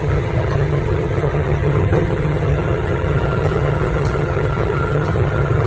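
Subway car running along the track: a steady low rumble of wheels and undercarriage, with a heavier clunk about two seconds in and a faint high whine that comes in about halfway.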